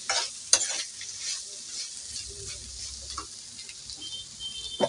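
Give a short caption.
Steel spatula scraping and stirring ivy gourd pieces frying in a kadai, over a steady sizzle.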